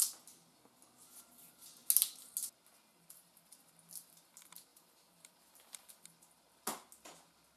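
An African grey parrot cracking and tearing at a peanut shell with its beak: scattered sharp crackling snaps, the loudest just after the start, at about two seconds, and near seven seconds.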